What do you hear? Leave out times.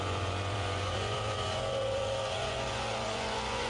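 Leaf blower engine running steadily at high throttle.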